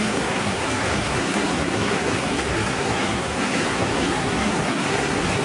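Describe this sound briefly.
Multi-unit sheet-fed offset printing press running at production speed, about 16,500 sheets an hour: a loud, steady mechanical clatter with a fast, even ticking.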